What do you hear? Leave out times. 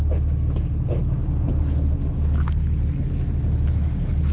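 Small fishing boat's engine running with a steady low drone. Scattered short knocks and clatter come from the deck as the net is hauled in by hand.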